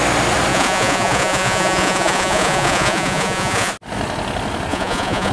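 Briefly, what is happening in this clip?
Diesel engine of a steel cargo barge running at speed, with the rush of its bow wave and wake.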